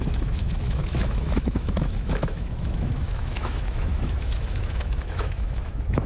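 Wind buffeting the microphone while riding an electric scooter, a steady low rumble, with frequent short knocks and rattles from the scooter jolting over rough pavement.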